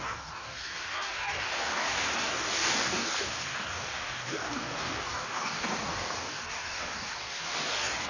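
Small waves washing over rocks and cobbles at the water's edge, mixed with water gurgling and trickling in a rock pool. The wash swells about two and a half seconds in and eases off, with a couple of small splashes past the middle.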